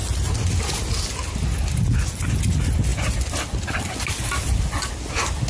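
Doberman panting, over a steady low rumble.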